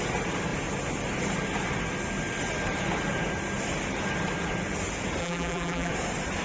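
ZFM-1080KC automatic film laminating machine running: a steady mechanical rumble and hiss that holds an even level, with a faint high whine above it.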